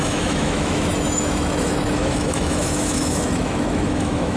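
Steady low hum of an idling engine, with rumbling noise underneath.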